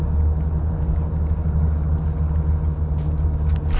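Steady low rumble with no clear rhythm.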